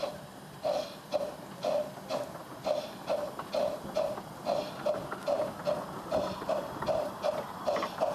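Exhaust beats of a Bassett-Lowke Class 30 15-inch-gauge steam locomotive pulling away from a stand, heard from the footplate. The chuffs come evenly and quicken as the engine gathers speed, from about two a second to about three a second near the end.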